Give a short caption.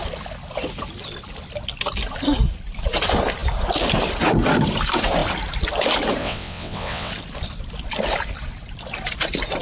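Sea water splashing and sloshing irregularly against the hull of a small fishing boat out at sea.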